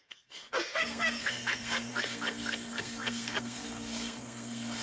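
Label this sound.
laughter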